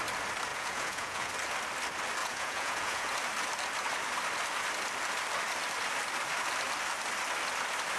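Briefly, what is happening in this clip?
Heavy downpour, the steady hiss of rain pouring down.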